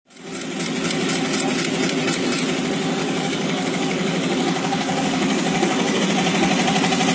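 ZSK industrial embroidery machine stitching at speed: a dense, steady, rapid needle clatter that starts abruptly about a third of half a second in.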